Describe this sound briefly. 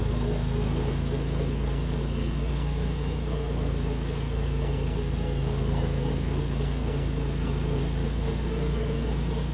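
Wood-Mizer LT10 bandsaw mill running steadily while its blade cuts through a maple log on a scalping pass.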